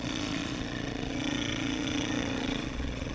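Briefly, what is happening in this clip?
Quad bike engine running on a dirt track, its pitch rising and falling with the throttle, with several short sharp revs.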